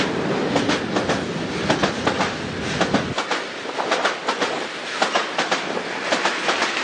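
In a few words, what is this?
freight train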